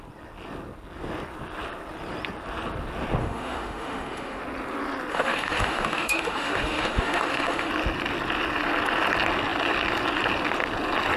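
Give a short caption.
Mountain bike rolling along a path: tyre noise and rattling from the bike, with wind on the microphone.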